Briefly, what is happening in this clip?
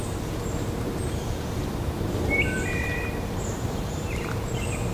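Wood thrush singing.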